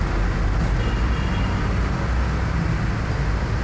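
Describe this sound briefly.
A motor vehicle engine runs with a steady low rumble over road-traffic noise.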